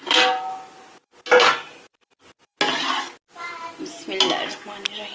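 Serving spoon clinking and scraping against a pot and plate while daal is ladled onto rice: two sharp ringing clinks about a second apart, then a longer run of clatter.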